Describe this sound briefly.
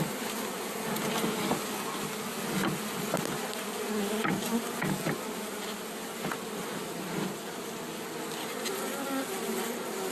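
Swarm of honeybees buzzing steadily around an open bee package and top bar hive.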